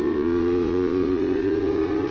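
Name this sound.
motor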